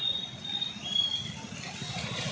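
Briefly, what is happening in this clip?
Traffic driving through a flooded street in rain.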